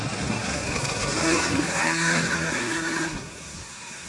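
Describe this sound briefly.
Piped ZDZ 90 single-cylinder two-stroke gas engine of a large RC Extra 330 aerobatic plane in flight.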